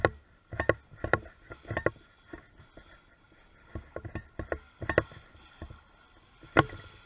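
Home-built aluminium RC jet boat running and turning on choppy water: a faint steady whine under a series of irregular sharp knocks, the loudest about six and a half seconds in.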